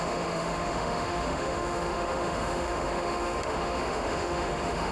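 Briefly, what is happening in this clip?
Kansas City Southern diesel-electric freight locomotive approaching from a distance.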